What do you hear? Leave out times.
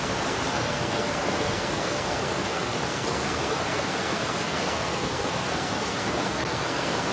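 Waterfall: a steady, unbroken rush of falling water that holds an even level throughout.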